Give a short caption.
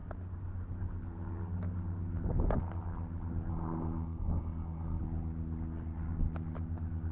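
Light aircraft's piston engine and propeller running steadily at low taxiing power, a constant drone.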